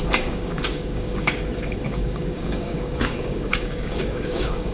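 Eating noises at a low level: small sharp clicks at an uneven pace, a little under two a second, from mouth and hands at a meal, over a faint steady hum.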